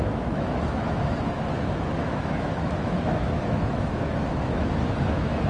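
Intermodal freight train rolling across a steel truss railway bridge overhead: a loud, steady rumble without breaks.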